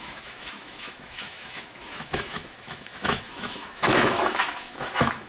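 Sheet of peel-and-stick metal mosaic tile being handled and cut down a seam: a few sharp clicks and crinkles, the loudest a half-second crackling rustle about four seconds in.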